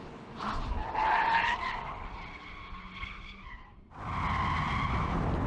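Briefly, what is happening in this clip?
Tyres of an all-electric 2024 Porsche Macan squealing under hard driving.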